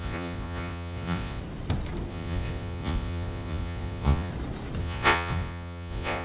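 Footsteps climbing bare wooden stairs stripped of their carpet, then walking on a bare plywood subfloor: a series of hollow knocks about two a second, the loudest about four and five seconds in.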